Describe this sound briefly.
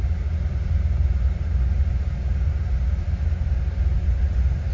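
Steady low rumble.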